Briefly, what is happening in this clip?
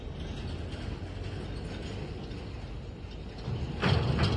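Sinotruk Howo 6x4 dump truck's diesel engine running at low speed as the truck creeps forward with its tipper body raised.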